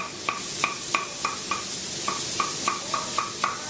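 Chef's knife chopping a red bell pepper on a wooden chopping board: about a dozen knocks, roughly three a second, each with a short ring, and a brief pause about two seconds in. Meat sizzles in a frying pan underneath.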